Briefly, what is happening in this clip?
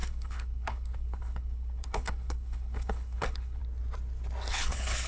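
A pry tool working around the edge of a laptop's bottom cover, its clips snapping loose in a few sharp clicks.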